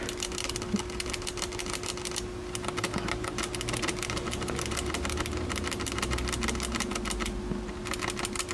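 Small switches on a car CD changer's circuit board clicking rapidly and irregularly as they are pushed in and out with a tool, working contact cleaner through their contacts to loosen built-up crud. The clicking thins out briefly near the end, over a faint steady hum.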